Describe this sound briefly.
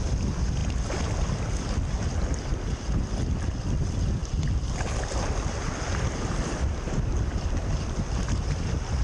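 Wind buffeting the microphone in a steady loud rumble, over waves washing against the shore.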